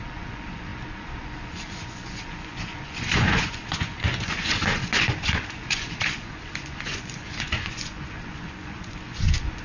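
Crinkly nylon fabric of a cat's pop-up play tunnel rustling in short, sharp bursts as the cat inside lunges and swats at a feather wand toy, with the loudest rustle about two and a half seconds in and a low thump near the end.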